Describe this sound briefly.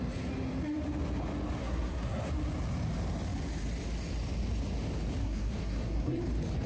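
Autorack freight cars rolling past close by: a loud, steady rumble of steel wheels on the rails, with a faint wavering tone running through it.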